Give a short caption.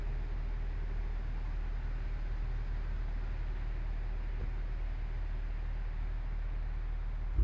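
2020 BMW M340i's turbocharged 3.0-litre inline-six idling steadily.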